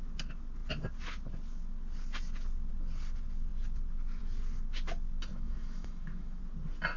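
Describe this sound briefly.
A steady low hum under scattered light clicks, knocks and scrapes as round metal exhaust flanges are handled and traced around with a marker on a plastic tote lid.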